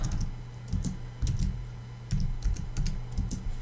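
Computer keyboard typing: an irregular run of short key clicks, a dozen or so strokes with small pauses between them, over a faint low steady hum.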